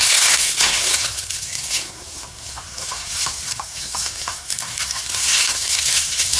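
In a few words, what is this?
dry leaves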